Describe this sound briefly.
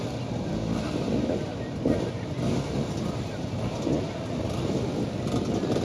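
Several motoball motorcycles running and revving together, their engine notes rising and falling as riders accelerate and brake around the ball.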